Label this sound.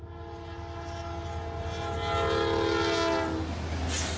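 train horn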